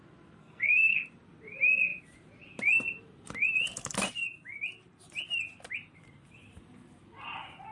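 A small bird chirping again and again, about ten short chirps that rise and fall in pitch, with a few sharp clicks and a brief rattling flutter about three and a half seconds in.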